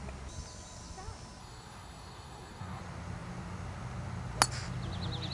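A single sharp club strike as a golf wood hits the ball off the fairway turf, about three-quarters of the way through, on a quiet outdoor background.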